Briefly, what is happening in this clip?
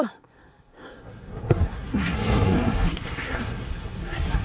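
Skis carving through deep powder snow.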